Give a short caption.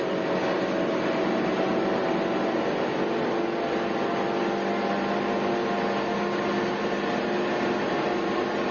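Suzuki Swift Sport's engine heard from inside the cabin under way at fairly steady revs.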